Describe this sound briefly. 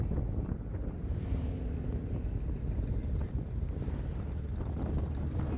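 Motorcycle engines running low and steady at idle, with wind rumbling on the microphone.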